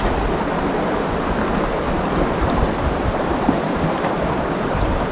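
Steady rush of a shallow river running over rocks.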